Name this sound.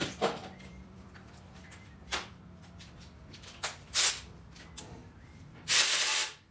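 power tool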